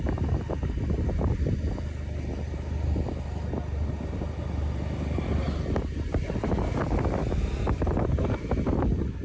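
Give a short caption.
Motorcycle riding along a road, its engine running steadily under a dense rush of wind over the microphone.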